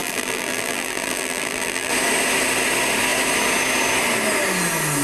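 Electric blender motor running at full speed, grinding scotch bonnet peppers in a small grinder jar. About four seconds in it is switched off, and its whine falls in pitch as it spins down.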